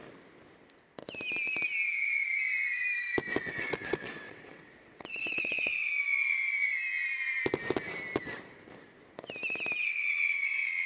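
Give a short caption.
A 100-shot 30 mm fireworks cake firing.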